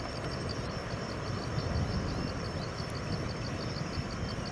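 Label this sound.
insect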